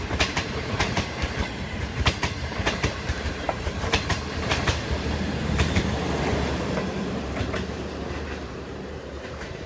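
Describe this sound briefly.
Passenger coaches' wheels clattering over rail joints as the train passes close by, a quick clickety-clack over a low rumble.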